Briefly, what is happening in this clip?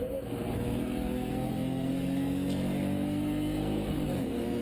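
BMW 325 Cup race car's straight-six engine heard from inside the cabin, driven hard on track: its pitch climbs under acceleration and falls back again and again, with several sharp brief drops between pulls.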